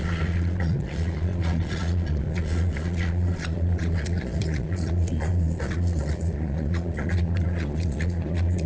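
Metal chopsticks tossing salad in a stainless steel bowl: many small clicks and scrapes of the chopsticks against the bowl and rustling leaves, over a steady low hum.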